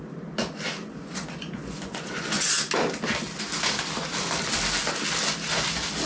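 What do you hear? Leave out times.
Small metal quick-release parts being handled on a tabletop: scattered clicks and clinks, several sharper knocks, and stretches of rustling.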